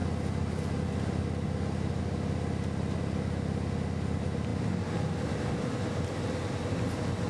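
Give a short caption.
Cabin sound of a KiHa 40 series diesel railcar under way.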